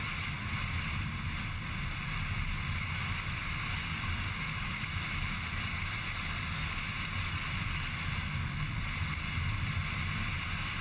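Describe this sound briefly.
Steady road and engine noise of a car driving along a sealed country road, heard from inside the car: a constant low rumble under an even hiss, with no change in pace.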